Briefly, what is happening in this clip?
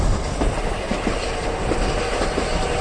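Steady rumble of a passenger train running, heard from inside the carriage, with small clicks from the wheels on the track.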